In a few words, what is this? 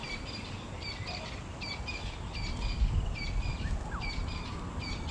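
bird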